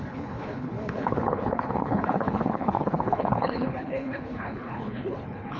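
Water in the base of a Nargilem NPS Classic hookah bubbling rapidly while a long draw is pulled through the hose, for about two and a half seconds starting about half a second in.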